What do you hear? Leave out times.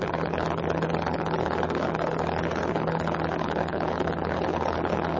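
Small outboard motor running steadily at trolling speed, a constant hum, heard from aboard the aluminium john boat.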